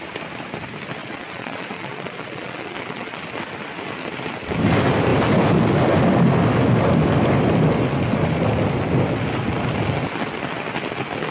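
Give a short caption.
Floodwater of a swollen hill stream rushing past in a steady, loud hiss.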